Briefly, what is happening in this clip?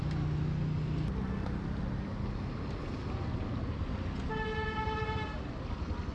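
Busy street traffic: a steady rumble of engines.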